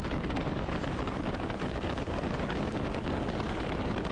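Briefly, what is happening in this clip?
Stock car racing around an oval, heard from an onboard camera inside the stripped-out cabin: engine and road noise mixed with heavy wind buffeting on the microphone, a loud, steady wash of noise with no clear changes in pitch.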